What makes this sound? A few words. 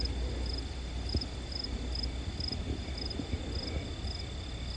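cricket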